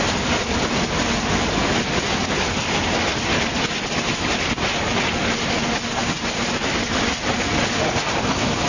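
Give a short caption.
Garbage sorting line machinery running.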